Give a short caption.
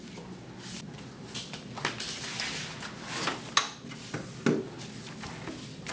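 Handling noises at a classroom table: papers rustling, a backpack set down and a chair moved as someone sits, with a string of knocks and scrapes.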